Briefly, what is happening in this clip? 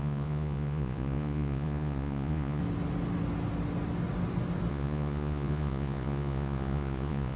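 Car engine under hard acceleration, heard from inside a moving car.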